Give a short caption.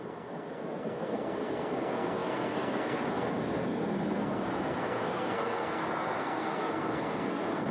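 Diesel multiple units passing a station platform.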